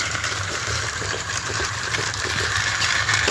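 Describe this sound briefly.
Battery-powered toy train engines running on plastic track, a steady motor whir with the clatter of wheels on the rails.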